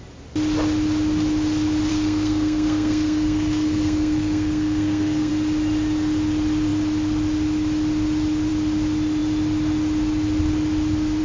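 A steady low hum on a single pitch, starting suddenly about half a second in after near silence and holding unchanged, with faint room noise under it.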